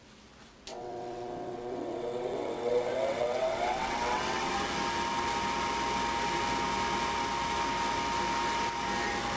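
Rheem Criterion II 80% gas furnace starting up: its draft inducer motor switches on about half a second in with a whine that rises in pitch over the next few seconds as it comes up to speed, then holds steady. This is the first stage of the furnace's firing sequence.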